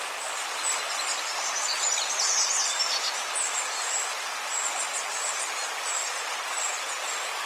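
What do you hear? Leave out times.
Steady rush of a river running over stones.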